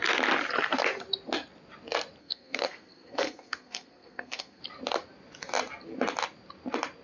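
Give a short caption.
Raw basmati rice grains crunched between the teeth, close to the microphone.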